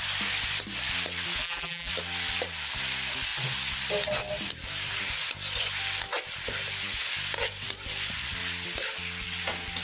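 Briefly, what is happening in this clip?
Beef cubes and sautéed aromatics sizzling in oil in a metal wok while a metal spatula stirs and scrapes them, with frequent sharp clinks of the spatula against the pan.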